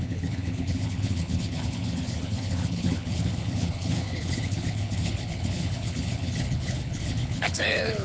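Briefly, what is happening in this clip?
Car engines running with a steady low rumble.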